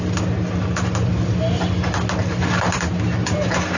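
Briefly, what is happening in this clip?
Light, irregular clicking and tapping in quick clusters, over a steady low hum.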